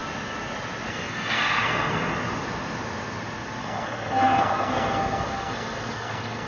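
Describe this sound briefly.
Y81F-200 hydraulic scrap metal baler running: a steady mechanical drone from the press and its hydraulic power unit, with a faint steady whine.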